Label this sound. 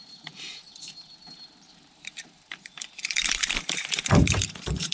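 canoe knocks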